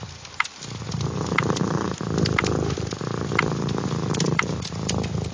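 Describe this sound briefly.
Domestic cat purring steadily.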